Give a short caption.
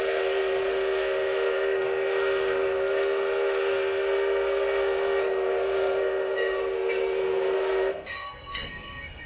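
Steam locomotive No. 3's whistle blown in two long blasts as it nears a road grade crossing.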